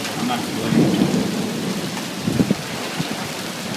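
Thunderstorm: rain falling steadily, with a low rumble of thunder about a second in and two short sharp cracks a little past halfway.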